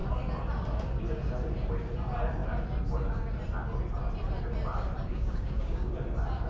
MotorBoatMarcoPolo Veranda
Motor Boat Marco Polo Rijeka